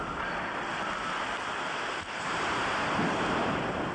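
A basilica's vaults collapsing in an earthquake: a loud, continuous noise of masonry crashing down, with a brief drop about two seconds in.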